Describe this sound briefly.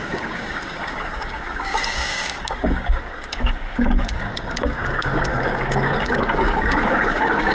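Scuba diver breathing through a regulator underwater.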